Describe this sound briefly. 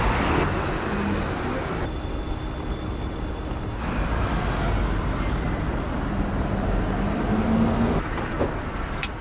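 Steady street traffic noise with a low rumble.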